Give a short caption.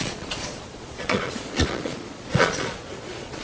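Cardboard packaging handled with knit gloves: scattered taps and knocks as the webcam's outer printed box is worked off its black inner box.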